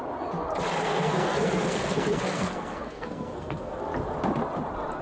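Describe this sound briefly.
Water poured from a bucket into a large plastic bucket used as a chicken waterer.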